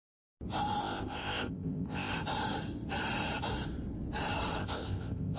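A man's ragged gasping breaths, about one a second, over a steady low rumble, starting suddenly after a moment of dead silence: Superman, hurt, struggling for breath.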